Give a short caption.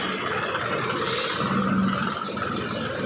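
Swaraj 744 XT tractor's diesel engine running steadily as the tractor pulls its loaded trolley of mud away.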